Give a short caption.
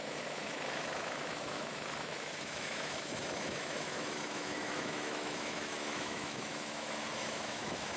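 Airbus H145 (Eurocopter EC145) helicopter's twin turbine engines and rotor running at take-off power.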